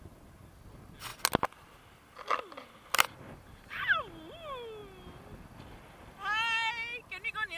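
A woman's high-pitched voice whooping: one call sliding steeply down in pitch about halfway through, then a long, high, held cry near the end. A few sharp clicks come before the calls.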